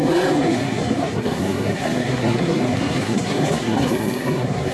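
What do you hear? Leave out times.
Steady rumble and wheel clatter of a passenger train running at speed, heard from inside a coach at an open window.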